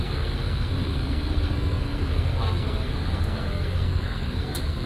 三隆宮, Hsiao Liouciou Island - In the square
In the square, in front of the temple